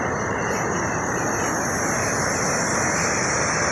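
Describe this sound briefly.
Waterfall cascading over rock ledges: a steady, even rush of falling water with no breaks, a high steady insect buzz above it.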